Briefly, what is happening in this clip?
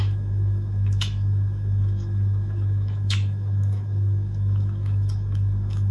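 A person eating shrimp by hand: a scattering of sharp clicks and crunches from chewing and shells.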